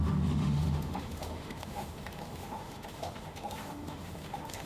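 A low rumble for about the first second as a door slides open, then a faint trickle of water from a watering can.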